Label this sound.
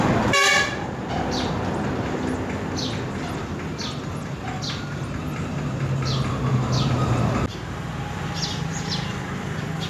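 car horn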